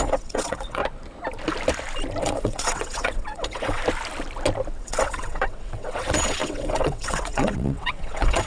Unieszewo, Jezioro, Wiosła - Paddling boat (2)
Poland, July 2009